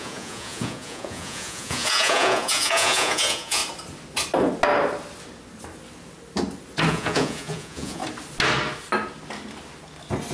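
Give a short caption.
Pots, pans and dishes clattering and clinking as they are taken down and handled, with repeated sharp knocks, some ringing briefly like struck metal.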